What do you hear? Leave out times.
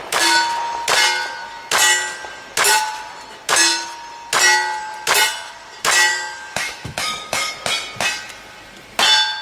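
A long string of gunshots fired in quick succession at steel targets.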